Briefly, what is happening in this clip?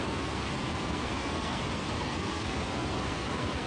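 Steady rush of white water churning into the channel, an even, unbroken noise.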